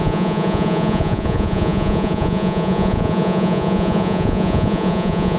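DJI Phantom 2 quadcopter's electric motors and propellers humming steadily while it hovers, picked up by the GoPro on board. Near the end the pitch rises as the motors speed up.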